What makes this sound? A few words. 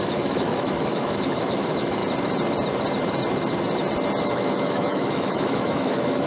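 aircraft engine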